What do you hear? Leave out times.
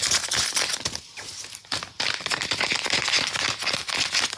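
Paper crinkling and rustling in repeated bursts with sharp crackles and some tearing, as homemade paper blind-bag envelopes are handled.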